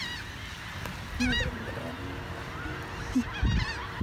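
Seabirds calling in short, repeated, hooked calls, several at once in two flurries, over a light background; two dull low thumps near the end are the loudest sounds.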